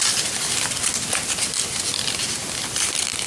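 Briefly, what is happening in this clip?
A sheet of paper being folded and creased by hand.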